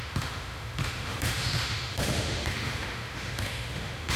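Volleyball serving practice on a hardwood gym floor: a hand striking a volleyball and the ball thudding and bouncing on the floor. There are about six sharp knocks at uneven spacing, the loudest about two seconds in, over a steady low rumble.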